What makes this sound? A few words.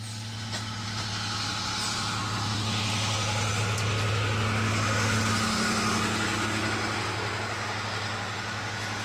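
diesel locomotive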